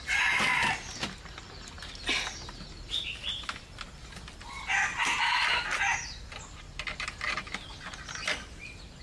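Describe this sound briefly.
Chickens calling.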